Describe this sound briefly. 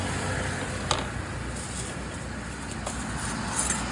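A vehicle engine running steadily amid street noise, with a few light clicks.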